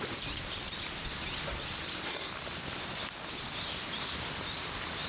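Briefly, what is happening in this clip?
Wood fire of sticks burning briskly in a folding steel Montbell Compact Fire Pit: steady crackling with scattered sharp pops.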